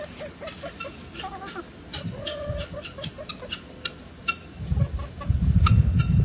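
Chickens clucking in short, repeated notes with higher peeps among them. A louder low rumble on the microphone joins over the last two seconds.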